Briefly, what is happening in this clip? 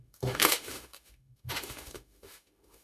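Thick, beaded blue slime being kneaded, stretched and pressed by hand: a dense run of sticky clicks and pops.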